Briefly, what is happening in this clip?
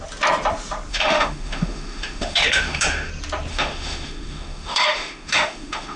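Boots climbing the rungs of an aluminium extension ladder, a run of irregular knocks and clanks.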